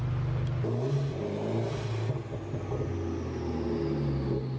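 Mitsubishi Lancer Evolution X's turbocharged four-cylinder engine running on a chassis dyno. Its pitch shifts up and down with a brief hiss before it settles to a steady idle near the end, while a high whine slowly falls in pitch.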